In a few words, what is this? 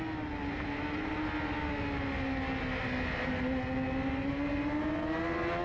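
motorcycle engine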